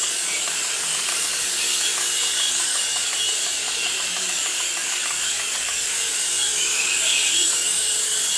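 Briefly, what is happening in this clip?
Small radio-controlled toy helicopter in flight, its electric motors and rotor blades making a steady high-pitched whir.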